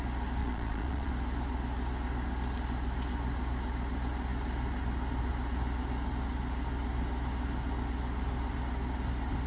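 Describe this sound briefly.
A 2007 Peterbilt 335's Cummins ISC six-cylinder diesel idling steadily.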